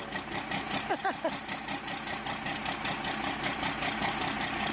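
First-generation Dodge Cummins 5.9-litre inline-six turbo diesel idling steadily with an even, rapid clatter, shortly after a cold start in freezing snow. The engine is fitted with a big camshaft.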